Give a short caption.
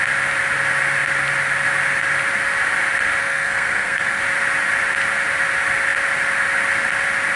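Standing sound from a DCC sound decoder in an N-scale KATO 115 series electric train model, played through the car's small built-in speaker.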